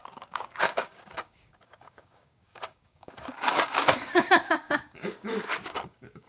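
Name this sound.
laughter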